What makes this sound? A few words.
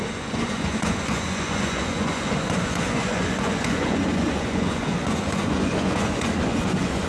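train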